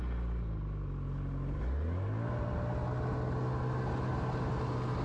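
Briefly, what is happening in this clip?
Ski-Doo snowmobile engine running on the move.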